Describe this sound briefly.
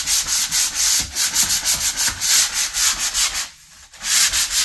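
Sandpaper rubbed by hand along a painted wooden cabinet-door frame, a dry scratchy sanding sound.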